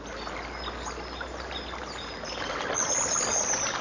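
Shallow stream running over rocks and ice, louder from about two and a half seconds in, with small birds chirping and one longer high call a little after three seconds.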